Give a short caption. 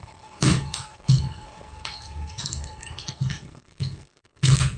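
Plastic K'nex rods and connectors clicking as they are handled and pressed together. There is a scattering of sharp clicks.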